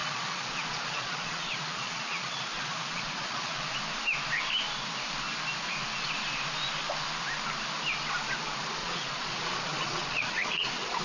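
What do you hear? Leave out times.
Wild birds calling in short, scattered chirps and whistles over a steady background hiss.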